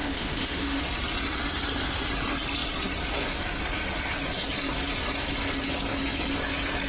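Hot pasta cooking water pouring out of a pot through its perforated strainer lid into the sink: a steady rushing splash, with a faint steady hum underneath.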